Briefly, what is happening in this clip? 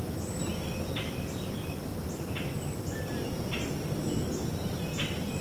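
Summer woodland in the morning: birds calling and chirping over and over, over a steady high insect drone and a low, even background noise.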